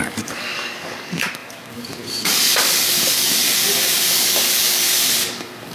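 Aerosol can of spot blender spraying in one steady hiss lasting about three seconds, starting about two and a half seconds in, as it burns dry overspray specks into a fresh gloss black top coat. A single sharp click comes about one and a half seconds in.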